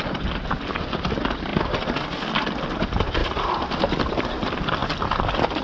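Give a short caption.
Mountain bike rattling at speed down loose scree: a continuous clatter of tyres crunching and bouncing over rock, made of many small sharp knocks.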